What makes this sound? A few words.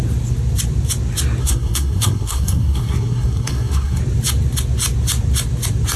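ink applicator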